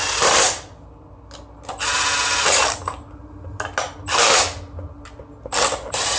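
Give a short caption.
Red cordless power driver running the bolts of an aluminium engine-to-transmission adapter plate into a Honda V6 block.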